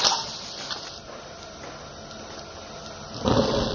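Gas stove burner being lit: a click just after the start, a faint steady hiss, then a loud whoosh as the gas catches about three and a half seconds in.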